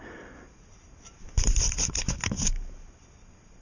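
A short run of clicks and light scrapes from metal files being handled against each other and the tools on the bench, starting about one and a half seconds in and lasting about a second.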